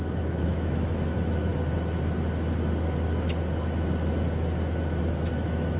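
Steady low machine hum of workshop ambience, with two faint ticks about two seconds apart.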